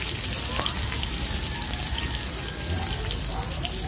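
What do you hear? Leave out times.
Sliced red onions and garlic sizzling in hot oil in an aluminium wok.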